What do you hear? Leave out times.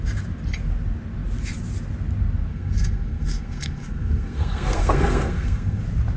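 Felt-tip marker scratching against a headlight bucket as cut-out positions are marked.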